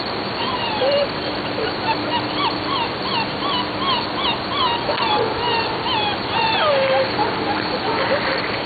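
Animal calls: a run of short, quick gliding notes, about three a second, with one sharp click about four and a half seconds in.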